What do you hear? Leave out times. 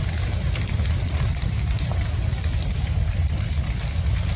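Low ground fire burning through leaf litter and downed slash, with scattered sharp crackles over a steady low rumble.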